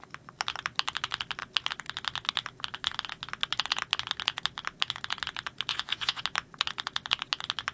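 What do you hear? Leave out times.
Continuous fast typing on a Klein Mont Cervin custom mechanical keyboard with factory-lubed Kinetic Labs Candy Vanilla switches.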